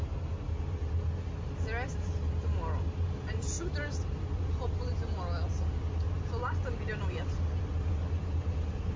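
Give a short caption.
Steady low engine and road drone inside a moving box truck's cab at highway speed, with a person's voice talking on and off over it.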